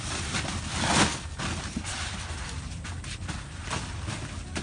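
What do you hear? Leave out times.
Husk-covered ears of white corn being handled from a pile and dropped into a sack: husks rustling, with irregular clacks and knocks as the ears hit one another.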